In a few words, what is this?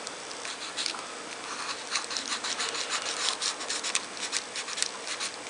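marker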